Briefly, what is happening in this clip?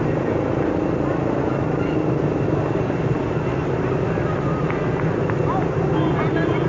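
Outdoor ambience: a murmur of indistinct voices over a steady low rumble.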